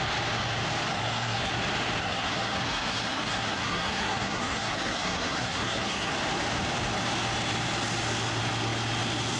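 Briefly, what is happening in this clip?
Jet airliner engines running loud and steady.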